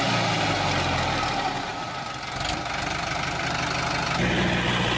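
Miniature DIY model tractor running steadily as it reverses, with an engine-like hum, getting louder about four and a half seconds in.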